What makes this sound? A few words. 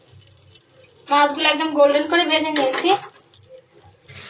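frying pan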